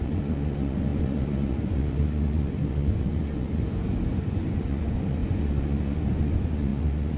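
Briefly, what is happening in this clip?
Steady low rumble of an airliner's jet engines and rushing air, heard from inside the passenger cabin on the approach to landing.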